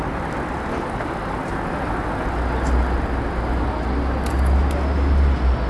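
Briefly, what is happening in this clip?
Street traffic noise: a motor vehicle passes close by.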